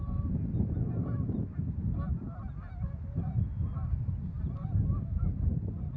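A flock of Canada geese honking in flight, many short calls overlapping in quick succession, over a heavy low rumble.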